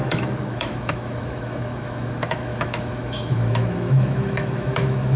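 Metal spoon stirring milk tea in a glass cup, clinking against the sides in quick, irregular taps.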